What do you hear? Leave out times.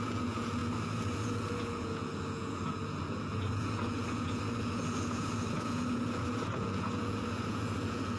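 Sumitomo hydraulic excavator's diesel engine running steadily under load while it digs and swings, a constant drone.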